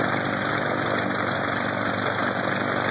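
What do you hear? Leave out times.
Lycoming R-680 nine-cylinder radial aircraft engine running steadily on a test stand.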